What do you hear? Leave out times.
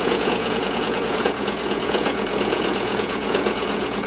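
Home sewing machine stitching free-motion embroidery on a baseball cap.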